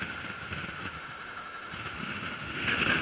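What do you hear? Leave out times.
Steady road noise from riding along a tarmac road.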